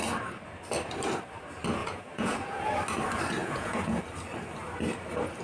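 Irregular small clicks and taps of plastic modular electrical switches being handled, and a screwdriver turning a switch terminal screw to clamp a copper wire.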